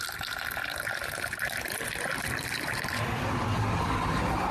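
Tea poured from a silver teapot into a small glass, a steady splashing stream that stops about three seconds in. A low rumble then builds toward the end.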